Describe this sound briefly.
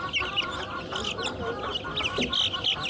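A flock of five-week-old chicks peeping and cheeping continuously, many high calls overlapping.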